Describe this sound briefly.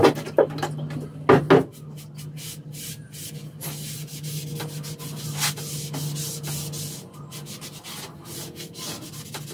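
Hand sanding of a pine tabletop and its edge with sandpaper: soft scratchy rubbing strokes, broken by a few sharp knocks and taps.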